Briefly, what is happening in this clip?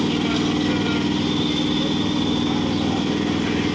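Indian Railways electric multiple unit (EMU) local train rolling slowly along the platform, a steady hum over the low rumble of its wheels on the track.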